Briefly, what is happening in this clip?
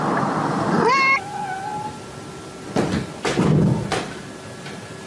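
Domestic cat meowing.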